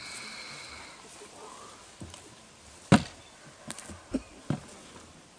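A few sharp, scattered knocks or clicks, the loudest about three seconds in, after a faint high ringing tone dies away in the first second or so.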